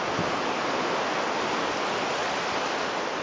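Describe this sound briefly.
Surf of small waves breaking and washing up a sandy beach, a steady hiss of water, with a light wind rumbling now and then on the microphone.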